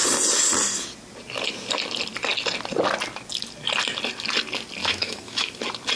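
A mouthful of jjajang (black-bean-sauce) ramen noodles slurped in with a long hiss lasting about a second, followed by wet chewing with many small mouth clicks close to the microphone.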